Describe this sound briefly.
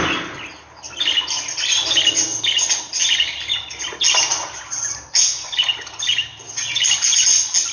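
Budgerigar chattering, a rapid, almost unbroken run of high chirps, warbles and squawks.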